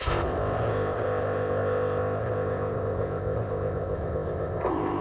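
Ford Shelby GT350's V8 idling steadily at the exhaust tips, a deep, even burble. Near the end the sound swells as the engine begins to rev.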